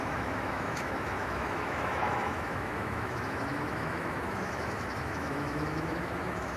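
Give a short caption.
Steady traffic noise with bursts of high, rapid chittering from a swarm of small birds, which the uploader takes for chimney swifts, circling a chimney to roost.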